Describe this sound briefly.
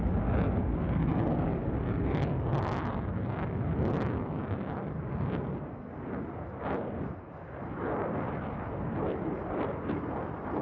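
F-35A Lightning II's single Pratt & Whitney F135 afterburning turbofan in afterburner, loud and crackling as the fighter flies its demo.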